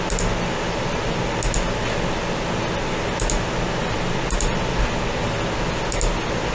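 Computer mouse button clicks, about five over the stretch, each a quick double tick of press and release, over a faint steady background hiss.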